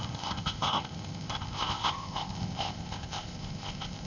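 Small folding metal pocket stove being handled and put together: light metallic clicks and clinks of its plates, with one sharp click a little under a second in.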